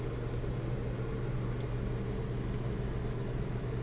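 A steady, low mechanical hum of constant pitch, as from a running motor or machine, unchanging throughout.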